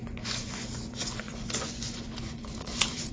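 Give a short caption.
Paper pages of a handmade junk journal rustling and flapping as they are handled and turned, with irregular soft crinkles, taps and rubs of fingers on paper.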